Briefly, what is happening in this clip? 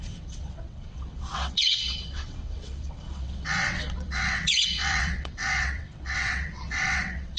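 Parakeet calling over and over.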